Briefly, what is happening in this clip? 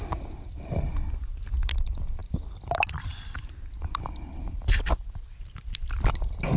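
Muffled underwater sound from a diver's camera: water swishing and rumbling against the housing in repeated swells, with several sharp clicks and knocks from handling.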